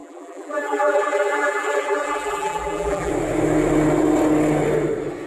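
Diesel locomotive sounding a long horn blast about a second in, held for about two seconds and then trailing off, with the low rumble of its engine growing as it approaches.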